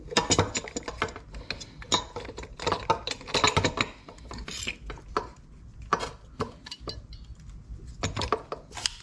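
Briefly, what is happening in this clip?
Small metal and plastic parts of a B18C1 distributor clicking and rattling as hands unplug wiring connectors and pull out the ignition coil.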